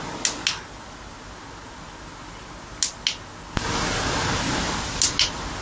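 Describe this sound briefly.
Push-button on a bicycle headlight-and-horn unit clicking, pressed and released in four quick pairs of clicks as the LED light is switched. No horn sounds.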